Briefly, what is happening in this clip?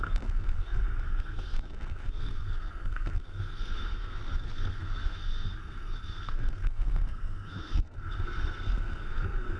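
YT Capra full-suspension mountain bike riding fast down a rough dirt and rocky trail, heard through a GoPro's microphone: wind buffeting the mic and tyres rolling over the ground, with scattered knocks and rattles from the bike.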